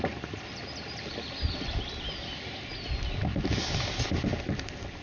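Steady outdoor background on open water with faint bird chirps in the first half and a few soft knocks scattered throughout.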